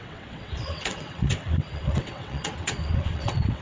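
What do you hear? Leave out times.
Handling noise from a clear plastic plant cup being held and turned: scattered sharp clicks.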